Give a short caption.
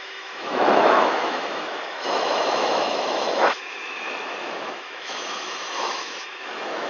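Open intercom channel in a chase aircraft, hissing with a thin high electrical whine that cuts in and out.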